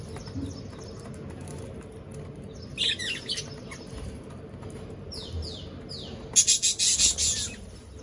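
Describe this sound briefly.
Budgerigars chirping in short, scattered calls.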